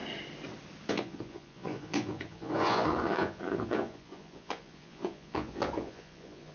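Handling noise from a hard plastic clipper case on a wooden desk: a series of sharp knocks and clicks, with a short rustling scrape about two and a half seconds in.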